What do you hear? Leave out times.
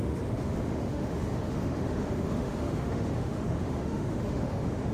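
Steady drone of a lorry's engine and tyres on a wet motorway at cruising speed, heard inside the cab.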